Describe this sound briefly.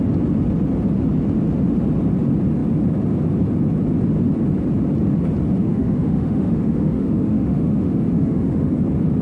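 Airbus A320 jet engines at takeoff thrust heard from inside the cabin during the takeoff roll: a loud, steady, deep rushing noise.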